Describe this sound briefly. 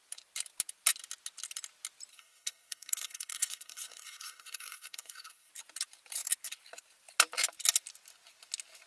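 Irregular clicks, taps and scrapes of screwdrivers against the plastic of a Nissan Leaf LED headlight as its lens is pried off the housing against tough, stringy sealant.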